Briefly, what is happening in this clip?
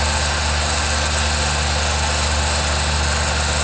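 8mm film projector running: a steady motor hum with an even hiss over it.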